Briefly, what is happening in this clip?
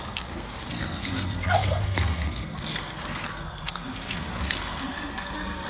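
African goose dabbling and splashing its bill in a bucket of water.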